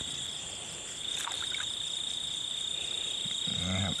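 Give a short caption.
Night chorus of frogs and insects in wet fields: a steady high-pitched trill.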